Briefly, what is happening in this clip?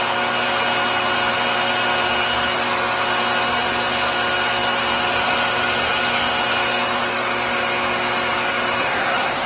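RevAir reverse-air hair dryer running, its suction fan drawing hair through the wand: a steady rushing with several steady whining tones.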